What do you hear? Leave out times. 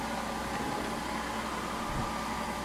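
Steady mixed hiss and hum in the cab of steam locomotive 50 3648, standing with steam being raised, while a diesel railcar moves past the cab window.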